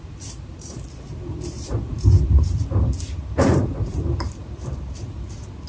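TGS Valynor safety razor with a KAI blade scraping through lathered stubble on the first, with-the-grain pass: a faint series of short strokes, two or three a second, one slightly louder stroke just before the middle.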